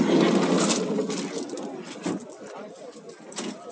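Several people talking at once in the background, voices overlapping and loudest in the first second and a half, then quieter talk.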